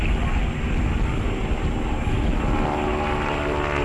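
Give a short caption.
Propeller aerobatic plane's engine, its pitch falling steadily as the plane flies past.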